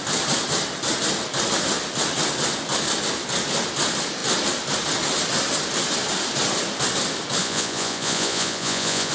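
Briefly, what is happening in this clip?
Trumpf TruPunch punching machine punching a copper sheet: a fast, loud run of rapid strikes.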